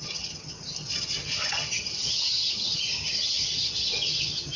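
Shallow water splashing and swishing in a metal tub as a hand moves through it among small fish, with scattered light patters and a longer swish about halfway through.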